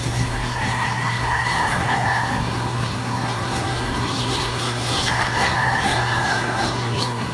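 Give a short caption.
Rooster crowing.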